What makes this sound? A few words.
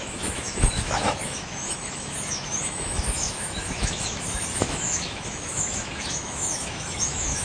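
park ambience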